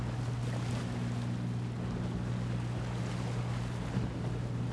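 Steady low engine drone of the container ship ORIENT SPIRIT under way, over the wash of waves and wind on the microphone, with one brief knock near the end.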